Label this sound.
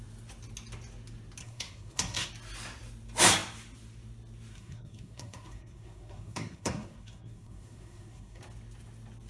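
ratcheting screwdriver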